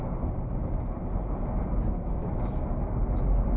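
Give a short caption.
Steady road and engine noise of a moving car heard from inside the cabin, a low, muffled rumble of tyres on pavement that runs without a break.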